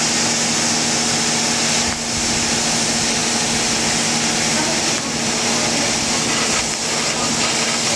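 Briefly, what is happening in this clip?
Laser die cutting machine cutting a plywood die board: a steady hiss with a constant low hum underneath, dipping briefly a few times.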